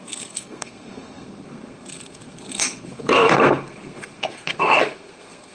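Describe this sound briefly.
Scissors cutting through leather, a run of short sharp snips.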